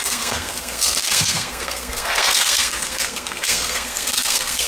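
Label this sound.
book pages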